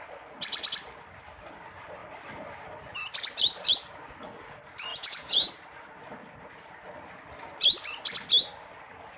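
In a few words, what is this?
tit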